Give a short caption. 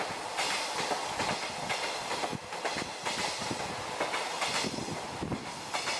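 Freight train passing through a station at speed.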